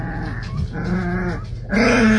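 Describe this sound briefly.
Pit bull-type dogs, an adult and a puppy, making a series of short growly whines and yaps that arch up and down in pitch.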